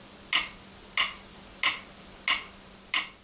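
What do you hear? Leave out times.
Mechanical pyramid metronome ticking steadily, about ninety ticks a minute, each tick a short, sharp click.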